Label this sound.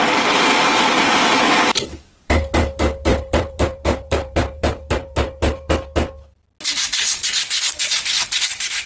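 blowtorch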